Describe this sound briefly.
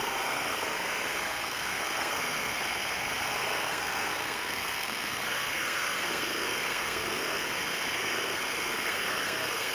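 Dirt bike engine running steadily under a constant rushing hiss, heard from a motorcycle riding a rough trail.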